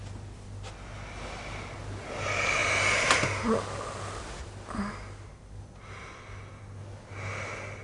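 A person breathing audibly: three noisy breaths, the loudest about two and a half seconds in with a sharp click inside it, a shorter one past the middle and another near the end, over a steady low hum.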